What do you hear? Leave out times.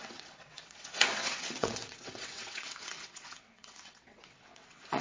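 Cardboard box flaps and card inserts being handled during an unboxing, with crinkling plastic packaging: irregular rustles and scrapes, broken by a few knocks.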